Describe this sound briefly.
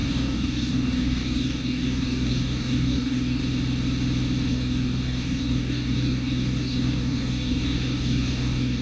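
Cessna 210's six-cylinder piston engine and propeller droning steadily in flight, an unchanging low hum with no change in pitch or power.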